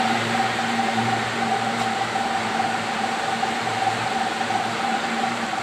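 Temperature-switched cooling blower fans of a solar inverter room running: a steady hum with a faint whine over a rush of air, growing slightly fainter near the end.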